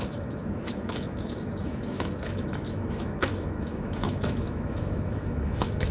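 Stiff tarot cards being slid one at a time from the front of a hand-held deck to the back. Each move gives a short, crisp snap or rustle, irregularly, a few times a second.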